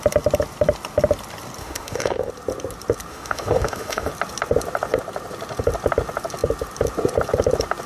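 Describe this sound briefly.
Water sound recorded underwater: bubbling and sloshing water with a dense crackle of many small clicks.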